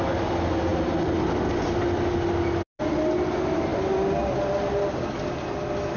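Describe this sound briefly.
MAN SL 200 city bus heard from inside the passenger cabin while driving.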